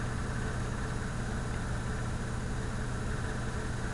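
Steady low hum under a constant hiss, with no other sound rising above it.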